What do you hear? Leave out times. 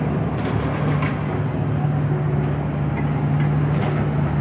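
Street traffic with a steady low drone from an idling truck engine, and voices of people walking by.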